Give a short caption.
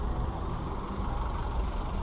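Low, steady rumble of car engine and traffic noise picked up by a dashcam inside a car.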